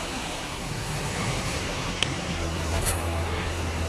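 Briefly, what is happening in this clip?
Steady hiss of light drizzle.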